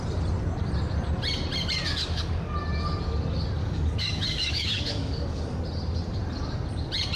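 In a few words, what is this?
parakeet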